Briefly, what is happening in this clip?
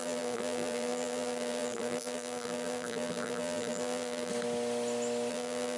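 Transformer battery charger on its 50-amp setting humming steadily while charging a jump-starter pack, with a few faint scattered clicks and ticks.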